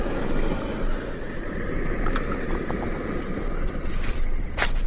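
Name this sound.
ladle and pot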